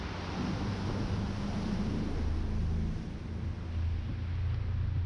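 A small river cruise boat's engine running with a steady low hum, under the wash of water along the hull and wind buffeting the microphone.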